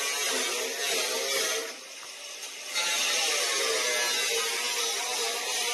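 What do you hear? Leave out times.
Handheld abrasive cut-off tool cutting a hole through a car's hood panel, its pitch wavering as the disc bites into the metal.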